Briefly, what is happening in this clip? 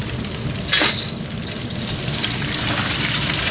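Beef sizzling on a hot cast-iron grill plate, a steady hiss with scattered sharp clicks.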